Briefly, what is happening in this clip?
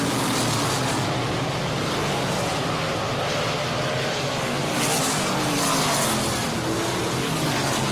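Several winged sprint cars' V8 racing engines running hard on a paved oval. Their engine notes fall in pitch again and again as the cars sweep past and through the turns.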